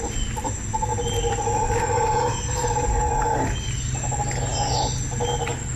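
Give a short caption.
Mantled howler monkeys roaring faintly, with short high bird chirps now and then.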